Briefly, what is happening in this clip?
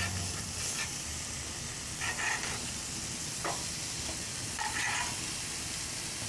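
Thick ribeye steaks sizzling steadily on an iron grate over a wood fire.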